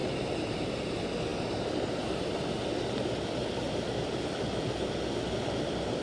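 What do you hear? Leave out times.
A small creek spilling over a low cascade of logs and brush into a pool: a steady rush of moving water.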